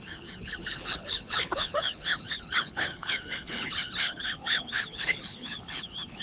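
A small bird chirping in a fast, steady run of short high rising-and-falling chirps, about four or five a second, cutting off near the end.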